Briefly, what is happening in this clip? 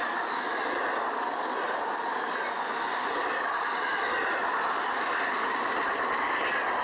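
Freight train cars rolling steadily past, their wheels clattering over the rails, with faint wheel squeal at times.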